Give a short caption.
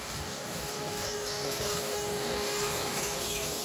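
A machine running steadily: a constant hum under an even rushing noise, with no knocks or changes in speed.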